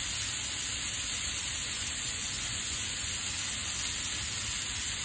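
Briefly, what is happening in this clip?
Sausage pieces and sliced onions sizzling steadily in a nonstick frying pan.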